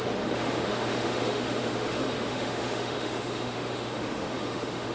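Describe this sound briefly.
Petrol lawn mower engine running steadily at a constant speed.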